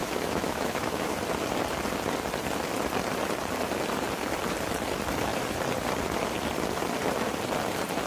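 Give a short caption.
Heavy rain falling steadily on the tent, heard from inside, a dense even patter of drops with no letup.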